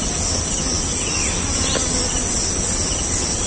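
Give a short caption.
Steady high-pitched drone of an insect chorus.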